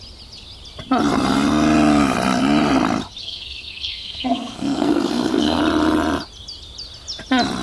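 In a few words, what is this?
chick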